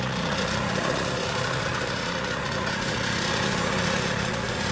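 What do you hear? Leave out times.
Golf cart engine running steadily under load as it tows a pickup, its pitch shifting a little.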